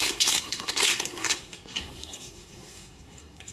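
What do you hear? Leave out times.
A paper sticker packet being torn open and crinkled by hand.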